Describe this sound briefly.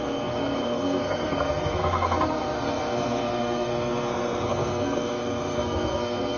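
Electric hand mixer running at a steady speed, its motor humming and its beaters whipping creamed butter, sugar and egg in a glass bowl.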